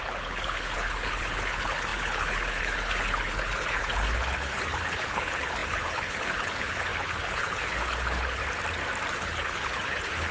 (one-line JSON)
{"title": "Weißwasser, Germany - Water pump 6", "date": "2016-10-18 17:51:00", "description": "Water needs to be constantly pumped from the ground around the mine area to prevent flooding. Along this road there is a pump every 100 meters or so.", "latitude": "51.49", "longitude": "14.62", "altitude": "169", "timezone": "Europe/Berlin"}